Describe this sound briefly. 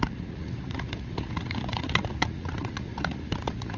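Typing on a computer keyboard.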